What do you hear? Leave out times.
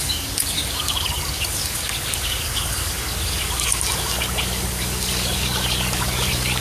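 Open-air pond-side ambience with faint birds chirping and a low steady hum.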